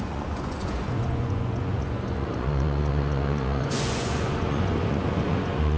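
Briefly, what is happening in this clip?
City street traffic noise with the low, steady rumble of a large vehicle's engine, slowly growing louder.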